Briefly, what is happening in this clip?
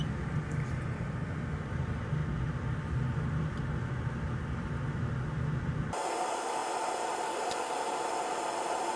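Steady background hiss with no distinct events.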